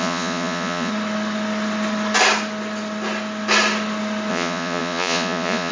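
Thin 18-gauge sheet metal being pressed and bent by hand on the slats of a plasma cutting table, giving about five short metallic knocks and pops over a few seconds. A steady machine hum runs underneath.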